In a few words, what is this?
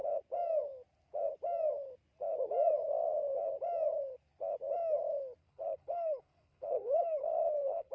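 spotted dove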